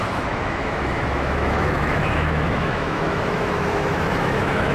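Busy city street ambience: a steady wash of road traffic, with a motor vehicle's engine running nearby and swelling slightly about two seconds in.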